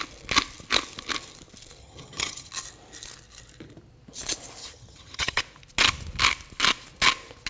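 Hand-twisted spice grinder grinding salt and pepper, a gritty crunch with each twist at about two to three a second. It stops for about two seconds near the middle, then starts again.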